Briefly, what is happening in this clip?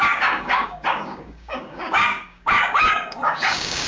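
Dogs barking in rapid short barks as a husky and shih tzus squabble, a quarrel the husky started with one of the small dogs.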